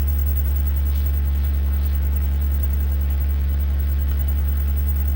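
Loud, steady electrical mains hum, a low buzz with a ladder of overtones above it.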